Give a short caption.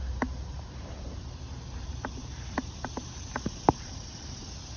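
Steady high-pitched insect chorus, with scattered sharp clicks over it.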